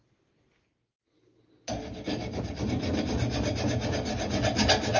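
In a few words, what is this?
file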